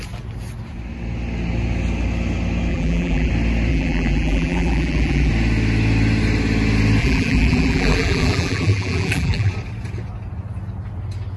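Engine of a passing motor vehicle: a low hum that grows louder over several seconds, then drops in pitch and fades away about eight seconds in, over a steady hiss.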